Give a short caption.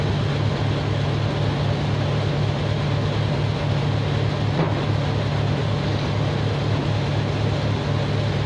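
Band sawmill machinery running with a steady hum and whirr, no log in the blade yet. The sound is broken by a few brief cuts to silence.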